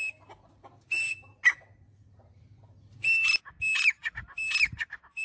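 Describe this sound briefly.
Grey francolins calling.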